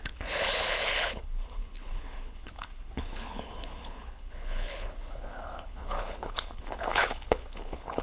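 Close-miked eating of spicy Samyang cheese instant noodles: slurps of noodles, a longer one about half a second in and more near the end, with wet chewing between.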